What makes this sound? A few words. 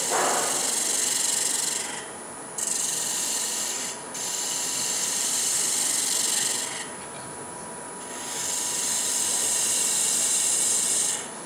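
wood lathe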